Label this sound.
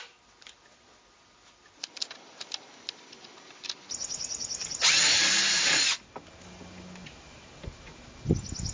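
cordless drill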